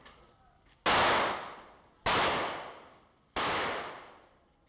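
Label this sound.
pistol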